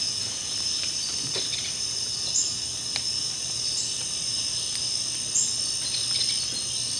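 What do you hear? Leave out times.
Crickets trilling steadily at a high pitch.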